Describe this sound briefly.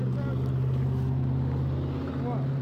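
Knocks, clicks and rubbing from a phone being handled against clothing.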